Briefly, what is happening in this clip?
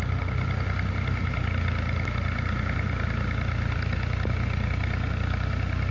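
A motor engine running steadily at one speed, a low drone that does not rise or fall.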